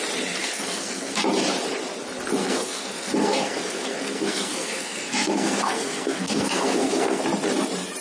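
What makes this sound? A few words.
ladle and pot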